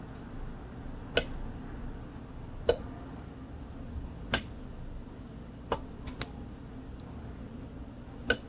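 Sharp single clicks of the relays on an Arduino relay board, switching as coin buttons are tapped in a phone app: about seven clicks spread out, three of them close together about five and a half seconds in. A brief faint buzz near the end.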